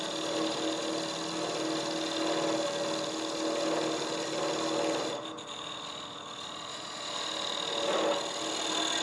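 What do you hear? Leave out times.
Wood lathe running, with a turning tool cutting a tenon on the spinning wooden workpiece: a steady motor hum under the rough scrape of the cut.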